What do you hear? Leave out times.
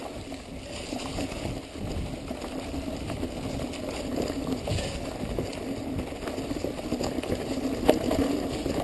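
Mountain bike descending a rough, leaf-covered trail.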